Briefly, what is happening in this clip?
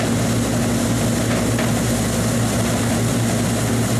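John Deere 2256 combine harvester running under load while cutting oilseed rape.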